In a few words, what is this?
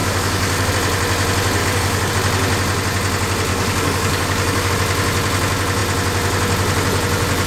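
boat engine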